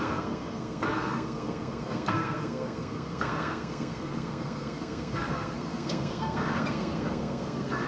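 Oil-fired steam locomotive giving off rhythmic steam hisses roughly once a second, over a steady low hum.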